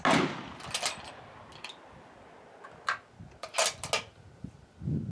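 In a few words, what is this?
rifle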